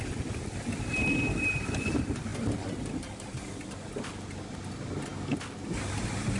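Car driving, a steady low rumble of engine and road noise heard from inside, with a brief high whistle about half a second in.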